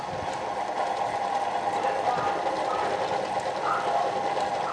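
Bench drill press running steadily as its cutter works into a metal disc clamped in a vise, a constant machine hum with a few steady tones.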